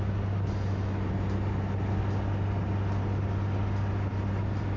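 Land Rover Defender 110 driving steadily on snow on 33-inch mud-terrain tyres, heard from beside the front wheel: a steady low drone with a loud, even rush of tyre and wind noise over it.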